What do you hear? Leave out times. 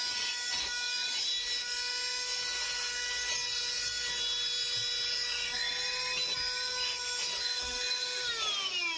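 Bergmann Tornado 12V handheld car vacuum cleaner, with a copper-core motor, running with a steady high whine as it is worked over the seat and floor mat.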